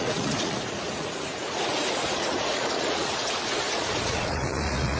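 Steady rushing noise of heavy rain and floodwater pouring down a street. About four seconds in it changes to a fuller, lower rush.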